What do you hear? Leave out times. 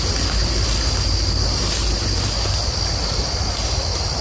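Crickets chirping in a steady high-pitched chorus, with a faint low rumble beneath and a few faint clicks.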